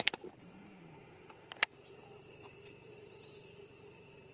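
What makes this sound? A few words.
clicks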